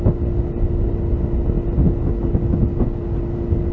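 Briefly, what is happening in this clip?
Suzuki GSX-R sportbike engine running at a steady pitch while underway, over a rush of wind and road noise.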